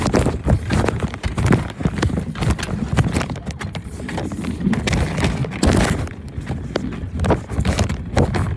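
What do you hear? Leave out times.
Handling noise: the microphone covered and rubbed by cloth.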